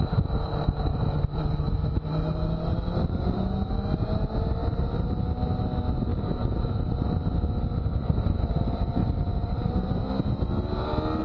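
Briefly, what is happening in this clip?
Sport motorcycle engine running hard on a track lap, its revs rising and falling with the throttle.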